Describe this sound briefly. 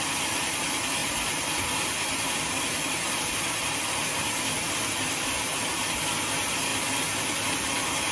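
Large sawmill band saw running and ripping lengthwise through a big log, a steady dense hiss of the blade in the wood.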